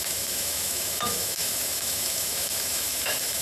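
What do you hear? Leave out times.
Chopped kale and scallions sizzling in oil in a sauté pan, stirred with a wooden spatula, a steady hiss with a few sharp clicks.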